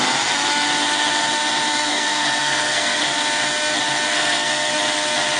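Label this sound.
blender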